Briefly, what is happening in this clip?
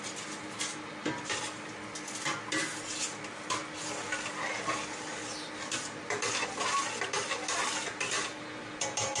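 Metal ladle clinking and scraping against a stainless steel pot as soup is stirred, in irregular clinks throughout. A steady low hum runs underneath.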